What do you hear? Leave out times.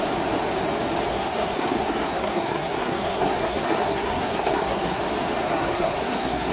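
Steady heavy rain: an even, unbroken hiss of falling rain with no thunder in this stretch.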